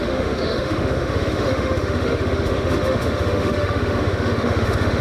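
Motorcycle engine running steadily as the bike is ridden at low speed over a cobblestone street, heard from the rider's seat.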